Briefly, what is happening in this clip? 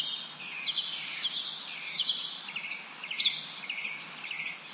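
A chorus of small birds singing: short high chirps repeated over and over, over long, steady high trills.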